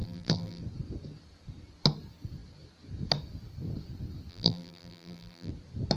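Five sharp clicks, about one every second and a half, over a faint low background hum.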